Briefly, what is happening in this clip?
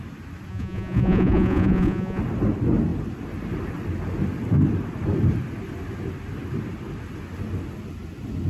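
Thunderstorm.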